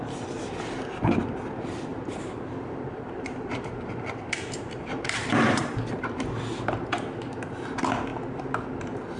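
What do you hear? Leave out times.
Cardboard shipping box being handled and its packing tape slit with a utility knife: scattered taps, scrapes and rustles, with a few short rasping cuts.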